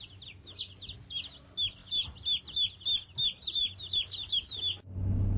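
Young chicks peeping in a brooder: a rapid run of high, falling peeps, several a second. About 4.8 s in it cuts to the steady low rumble of a pickup truck's cabin while driving.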